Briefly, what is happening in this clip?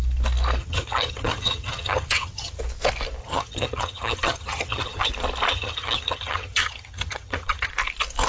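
Close-miked chewing of a mouthful of grilled eel over rice with diced fried egg, a dense run of small wet mouth clicks and smacks.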